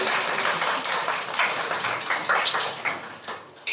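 A room full of acoustic guitars being tapped together, many small taps merging into a dense, rain-like pattering that stops suddenly near the end.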